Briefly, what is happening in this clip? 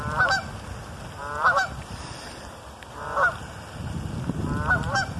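Geese honking.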